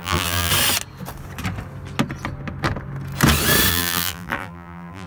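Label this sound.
power drill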